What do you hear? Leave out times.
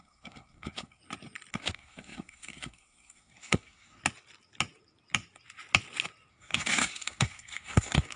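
A metal blade chopping and scraping into dry soil and roots while digging around a tree's base.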